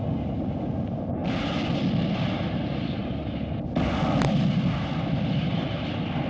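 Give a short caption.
Battle noise of artillery fire and explosions: a dense, continuous rumble that changes abruptly a few times.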